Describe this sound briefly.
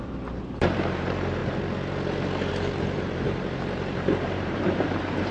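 Wind buffeting the microphone outdoors, an even rushing noise with a low rumble.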